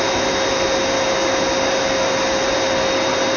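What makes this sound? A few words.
air blower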